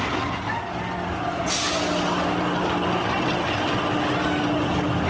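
E&F Miler kiddie roller coaster train rolling along its steel track, its wheels giving a steady rumble with a low hum. A brief hiss comes in about one and a half seconds in.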